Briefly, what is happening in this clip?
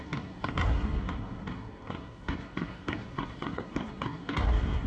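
Fireworks display.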